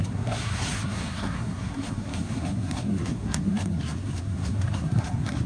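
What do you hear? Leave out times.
Lop-eared pet rabbit chewing a stalk of celery: rapid, crisp crunching clicks with a few louder crunches as it bites, over a low steady rumble.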